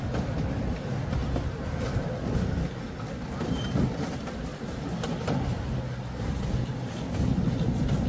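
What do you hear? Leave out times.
Miniature ride-on railway cars rolling along the track: a steady low rumble from the wheels on the rails.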